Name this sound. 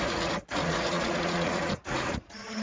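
immersion blender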